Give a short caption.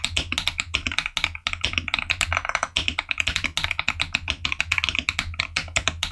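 Continuous typing on a stock KBD67 Lite R3 mechanical keyboard with KFA N2O linear switches and kfaPBT keycaps: a dense, even run of keystroke clacks with a few momentary breaks. A faint steady low hum sits underneath.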